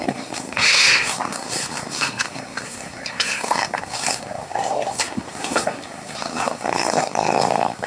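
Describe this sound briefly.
Domestic cat purring softly, close by, with scattered small clicks and rustles of movement.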